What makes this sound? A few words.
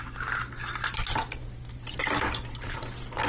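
plastic egg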